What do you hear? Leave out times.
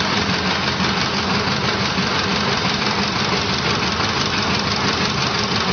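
Vibration test machine running steadily, shaking a taxi roof LED display sign, with a fast, even buzz throughout.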